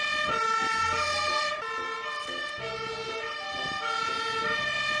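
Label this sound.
siren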